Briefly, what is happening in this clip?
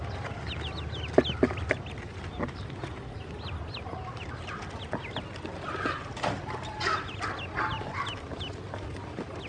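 A box full of newly hatched ducklings peeping: many short, high cheeps that fall in pitch, overlapping all through.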